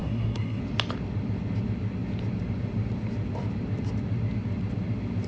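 Felt-tip marker drawing on a paper pad: faint scratching strokes, with one sharper tick about half a second in, over a steady low room hum.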